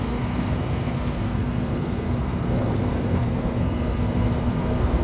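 A pump engine running at a steady pitch, its constant hum under a loud, even rushing hiss from a firefighting hose stream spraying water.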